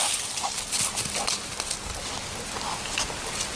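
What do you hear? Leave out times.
Dry fallen leaves crunching and rustling in loud spurts as two dogs scuffle and run through them.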